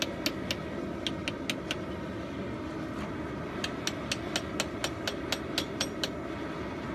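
Hand hammer striking a chisel to cut teeth into a piece of rasp clamped in a leg vise: quick, sharp metallic taps, about four a second, in two runs with a pause of about two seconds between. A steady low rushing noise lies underneath.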